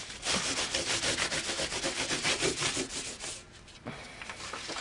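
Fine sandpaper rubbed in quick, even back-and-forth strokes over embossed metal foil, scratching the colour off the raised areas. The strokes die away about three and a half seconds in, followed by a few softer rubs.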